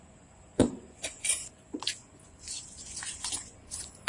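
Steel spoon stirring and scraping a thick yogurt-and-spice marinade in a bowl, with sharp clinks of the spoon against the bowl. A loud clink comes about a second in and another near the end.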